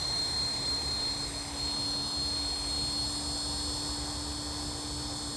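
Align T-Rex 450 LP Dominator electric RC helicopter hovering low over the ground: a steady high whine from its motor and rotors with a lower hum beneath, holding even pitch as it is brought in to land.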